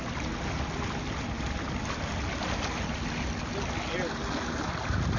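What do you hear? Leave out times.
Wind rushing over the microphone and water washing around a small boat on open sea, over a low steady hum.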